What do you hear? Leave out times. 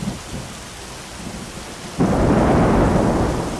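Heavy rain pouring steadily.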